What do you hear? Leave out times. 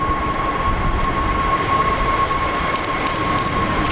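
Airbus A321neo's turbofan engines at takeoff thrust through the takeoff roll and lift-off: a dense jet roar with a steady high whine that drops in pitch as the airliner passes.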